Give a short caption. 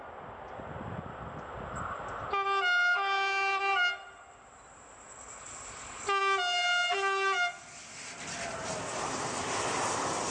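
A Renfe class 253 (Bombardier TRAXX) electric locomotive sounds its horn: a short toot.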